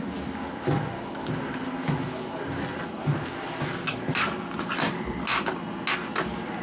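A quick, uneven run of six or seven sharp clicks and knocks in the second half, over a steady low background hum.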